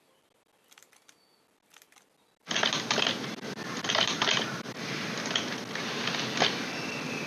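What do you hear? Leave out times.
Computer mouse clicks at an irregular pace as curve points are placed one by one.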